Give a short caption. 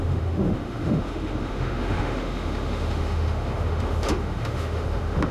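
Tow truck engine running steadily, with a few sharp metal knocks and clanks from around the truck.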